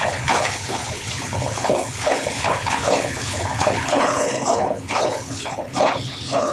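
A flat spatula stirring and scraping thick masala paste as it fries in an iron kadhai: a run of irregular wet swishing strokes, a few a second.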